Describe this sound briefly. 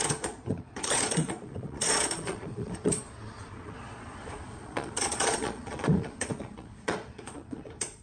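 Hand ratchet with a T40 Torx socket clicking through repeated short back-and-forth strokes as it drives bed anchor-point screws, with a couple of brief pauses between runs.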